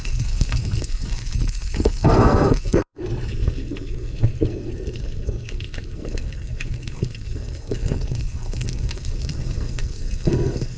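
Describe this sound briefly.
Underwater ambience heard through a submerged microphone.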